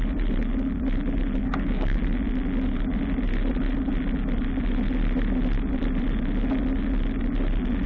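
Loud, steady rumble of wind and road noise picked up by a camera on a moving bicycle.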